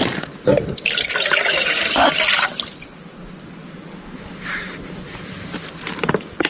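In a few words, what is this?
water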